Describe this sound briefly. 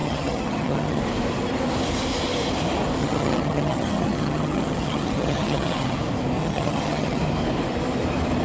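Double-stack intermodal freight train rolling steadily over a steel girder bridge: a continuous rumble and rattle of wheels on rail, with brief, faint high wheel squeals now and then.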